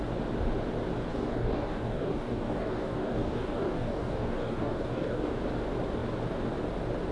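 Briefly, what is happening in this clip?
Casablanca Ventura II 42-inch ceiling fan with short Saturn blades, running steadily at speed: an even whoosh of moving air with a faint low motor hum.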